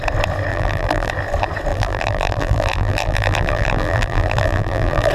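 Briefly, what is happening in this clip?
Mountain bike riding fast down a dirt forest trail: tyres rolling over the dirt and the bike rattling and clattering over bumps and roots, over a steady low rumble of wind on the microphone.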